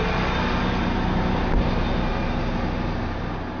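A Ford F550 truck's engine running steadily at its PTO-raised RPM to drive the underbody generator, heard from inside the cab. About two seconds in, a single loud thump: the driver's door shutting.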